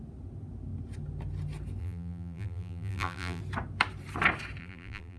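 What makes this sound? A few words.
rustling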